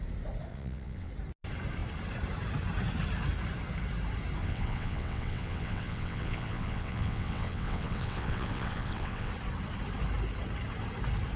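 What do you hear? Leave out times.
Steady seaside noise at the water's edge: wind rumbling on the microphone over a wash of water.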